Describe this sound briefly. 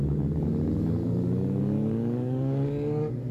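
Motorcycles riding past one after another, engines revving as they accelerate away, the pitch rising in steps through the gears.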